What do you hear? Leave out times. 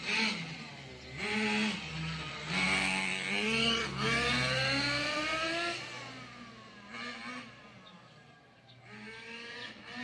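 Small two-stroke nitro engine of a radio-controlled buggy revving hard as it drives, the pitch climbing and dropping again and again with the throttle.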